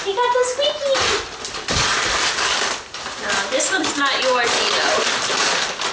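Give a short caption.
Wrapping paper crinkling and tearing in several bursts as a dog pulls at a present, with short voice sounds in between.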